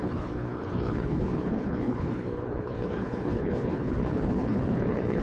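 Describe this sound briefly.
Motorcycle engine running at freeway cruising speed, a steady engine tone over a dense rush of wind and road noise, growing gradually louder through the stretch.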